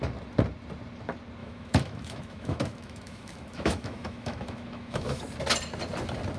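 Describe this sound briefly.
Split-body Heil rear-loader garbage truck idling with a steady hum while trash is thrown into its hopper.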